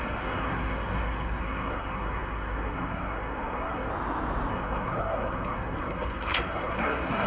Rijeka, Croatia - Book Caffe Living Room